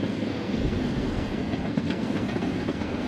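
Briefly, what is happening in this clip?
Intermodal freight cars rolling past at speed: a steady rolling rumble with scattered clicks of wheels over the rails.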